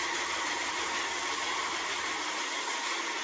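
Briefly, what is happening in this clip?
Airless paint sprayer spraying wall paint: a steady, loud hiss from the spray gun, with a low steady machine hum underneath.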